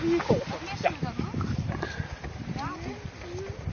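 Several people's voices talking and calling out at a distance, with a few small knocks or clicks.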